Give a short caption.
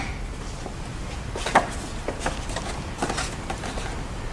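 Handling noises from a manual glue binding machine.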